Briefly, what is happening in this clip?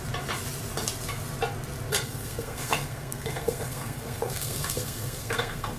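Shrimp and vegetables sizzling on an electric tabletop grill plate, with short clicks of tongs and chopsticks against the plate as the food is turned.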